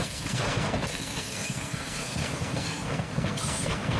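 Open high-sided freight wagons of a departing freight train rolling past, their wheels clattering over the rail joints. A thin, high wheel squeal comes in through the middle and again briefly about three seconds in.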